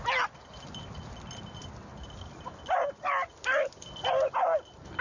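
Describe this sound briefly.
Beagles baying on a rabbit's trail.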